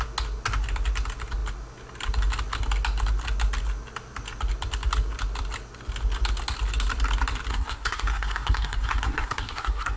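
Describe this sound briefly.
Typing on a computer keyboard: a fast, uneven run of key clicks with short pauses, and a low thud under the keystrokes.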